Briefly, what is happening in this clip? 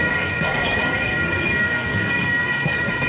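Freight train cars rolling past at steady speed: a constant rumble of wheels on rail with light clicks of wheels over rail joints, and steady high-pitched ringing tones held throughout.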